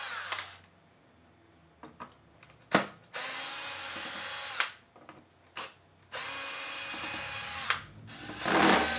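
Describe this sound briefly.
Cordless electric screwdriver backing screws out of a laptop's plastic bottom case.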